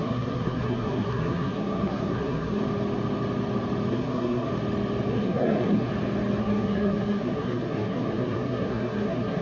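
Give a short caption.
Panasonic Genius Sensor 1250W microwave oven running with a steady hum as it heats.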